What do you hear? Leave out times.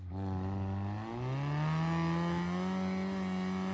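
Off-road car's engine revving hard under load.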